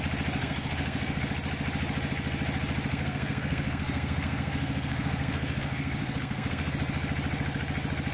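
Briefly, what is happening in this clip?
Horizontal band sawmill running, its band blade cutting lengthwise through a long teak log: a steady machine hum under an even hiss from the blade in the wood.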